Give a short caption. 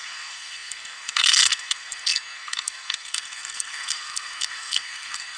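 3D-printed plastic stock parts clicking and tapping as they are handled and pushed together on a wooden tabletop.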